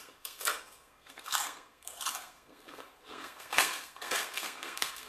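Hard kettle-cooked onion potato chips being chewed: a run of irregular crisp crunches.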